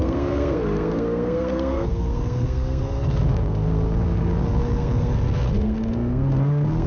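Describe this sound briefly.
McLaren 12C twin-turbo V8 running through a Fi Exhaust valved catback and catless downpipes, accelerating hard: the pitch climbs in each gear and drops sharply at each of several upshifts.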